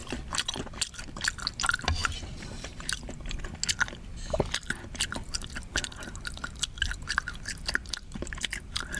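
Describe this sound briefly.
Close-miked mouth sounds of someone eating mung bean porridge: wet chewing and lip smacks in a dense run of quick clicks.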